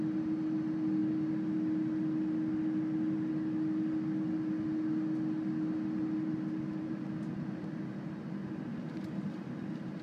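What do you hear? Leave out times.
Cabin noise inside a Boeing 747-400 taxiing: the engines' steady hum at low thrust mixed with the hiss of the cabin air.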